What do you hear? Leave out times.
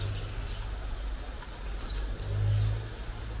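Birds at a garden feeder.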